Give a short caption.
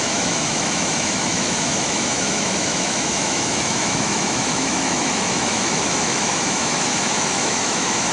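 Floodwater pouring through a dam's open spillway gates and churning below: a loud, steady rush of water.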